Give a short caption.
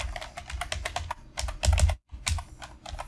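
Computer keyboard typing.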